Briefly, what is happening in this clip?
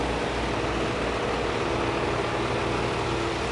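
Street traffic ambience: a steady low rumble of idling trucks and passing road vehicles.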